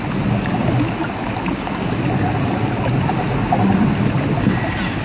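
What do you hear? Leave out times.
Shallow stream trickling over rocks, with the electric motor and gears of an RGT 86100 RC rock crawler whirring in uneven spells as it crawls over the rocks.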